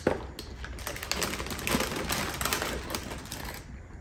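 Paper fry wrapper crinkling and fries being handled, a dense run of small crackles and clicks that eases off near the end.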